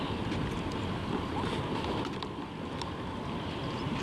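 Wind and harbour water on the microphone: a steady low rumbling noise, with a few faint sharp clicks about halfway through.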